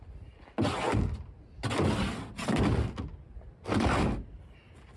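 A hard plastic sit-in kayak being handled: four short scraping, rubbing sweeps, each starting with a thud, about a second apart.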